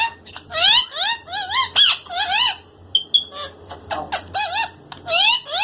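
Alexandrine parakeet chattering in its squeaky, speech-like talking voice: a quick run of short calls that glide up and down in pitch, with a brief pause about three seconds in.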